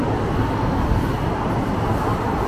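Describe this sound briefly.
City street ambience.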